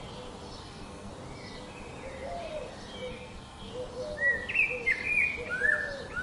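Small birds chirping: many short rising and falling calls that come thicker in the second half, over a steady background hiss.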